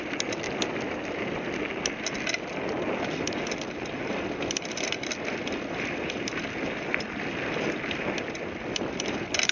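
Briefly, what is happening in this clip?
Mountain bike riding over a dirt trail, picked up by a seatpost-mounted camera: steady noise of the knobby rear tyre rolling over dirt and leaves, with constant rattles and clicks from the bike over bumps.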